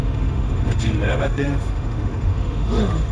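Steady low rumble of a Toyota car on the move, heard from inside the cabin: engine and road noise under the driver's voice.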